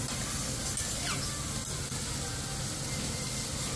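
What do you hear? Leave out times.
Food sizzling on a steel teppanyaki griddle, over a steady low hum. The chef's metal spatula scrapes and clicks against the flat-top at irregular moments throughout.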